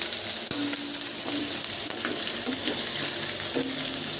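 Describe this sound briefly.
Pork hock pieces sizzling in hot oil in a wok with sautéed garlic, onion and chili, stirred with a spatula that clicks and scrapes against the pan now and then over a steady sizzle.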